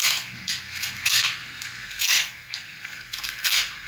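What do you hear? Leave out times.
A utility knife blade shaving wood off a charcoal pencil to sharpen it by hand.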